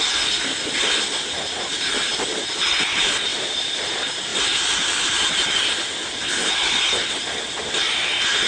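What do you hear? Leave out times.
EGO cordless blower running steadily, a rush of air with a high fan whine, blowing rinse water off a car to dry it.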